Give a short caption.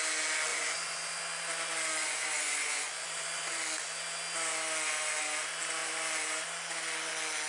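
Angle grinder with a fine sandpaper disc starting up after a few clicks and sanding a steel kitchen knife blade. Its motor hum dips in pitch, with a rasp, each time the disc is pressed onto the steel.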